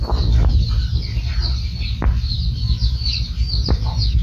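Small birds chirping steadily in the background, many short high notes, over a low rumble, with a few sharp clicks, the loudest a little past the middle.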